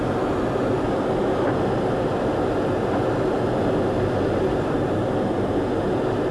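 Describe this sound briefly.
Steady, loud rush of air over the canopy of an ASK-21 two-seat glider, heard from inside the cockpit in flight. The glider is unpowered, so the noise is airflow alone, with no engine.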